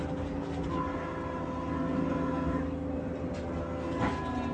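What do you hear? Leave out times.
Running noise inside a passenger train car.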